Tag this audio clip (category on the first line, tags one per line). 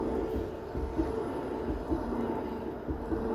Sound effects > Vehicles
transportation
tramway
vehicle